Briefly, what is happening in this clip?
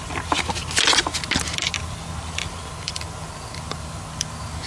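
Handling noise on a camera.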